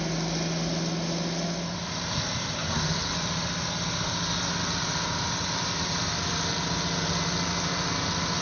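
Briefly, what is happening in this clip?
Twin Detroit Diesel 6-71 two-stroke engines of a Euclid TC-12 crawler dozer running steadily as it pushes dirt with its blade.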